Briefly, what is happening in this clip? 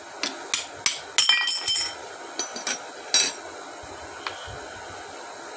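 Sharp metallic clinks and taps as hand tools and the parts of a dismantled car starter motor are handled.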